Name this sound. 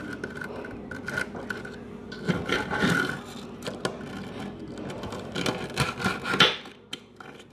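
cutlery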